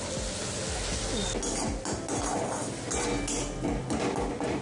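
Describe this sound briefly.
Spatula scraping and clinking against a kadai (wok) while stirring a ground tomato, onion, garlic and chilli paste frying in oil, with a low sizzle underneath.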